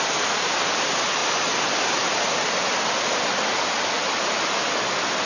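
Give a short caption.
Two small waterfalls cascading over boulders into a rocky mountain stream: a steady, unbroken rush of falling and splashing water.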